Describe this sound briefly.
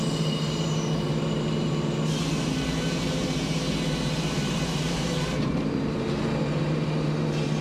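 Edmiston hydraulic circular sawmill running, its large circular blade sawing a black locust log into boards. A steady low drone runs underneath.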